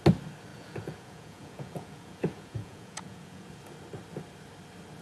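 About a dozen light clicks and knocks at uneven spacing, with a faint room background between them: desk sounds from the presenter handling the computer.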